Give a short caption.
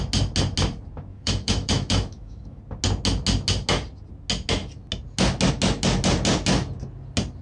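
Light, rapid hammer taps on the laminated iron core pieces as they are driven into the field coil of an old electric chisel.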